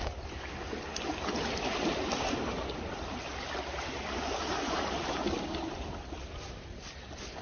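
Small waves lapping and splashing against the rocks of a seawall, a steady rushing wash over a low rumble. A quick run of faint ticks comes near the end.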